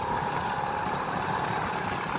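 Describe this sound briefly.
Simar two-wheeled garden tractor's engine running steadily under load as it pulls a plough through the soil.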